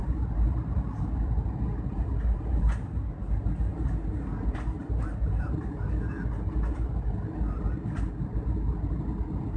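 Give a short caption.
Steady cabin noise of an Airbus A320-200 on approach: engine hum and airflow rumble heard from inside the cabin, with a few faint clicks.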